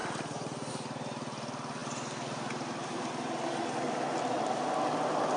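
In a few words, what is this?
vehicle engine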